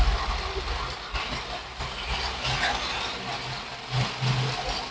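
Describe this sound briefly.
Motorised LEGO City 60337 express passenger train running round an oval of plastic track on a wooden table, its motor and wheels making a continuous low rumble that swells and fades as the train circles.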